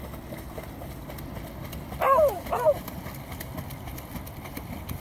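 A dog gives two short, high whining yelps about two seconds in, over the steady splashing of dogs swimming and paddling in the water.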